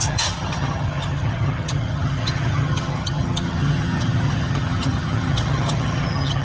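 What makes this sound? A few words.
meat grinder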